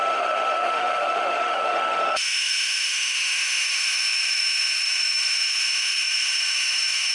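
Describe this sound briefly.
Craft heat gun running, blowing hot air with a steady high whine over the rush of air, heat-setting expanding puff medium.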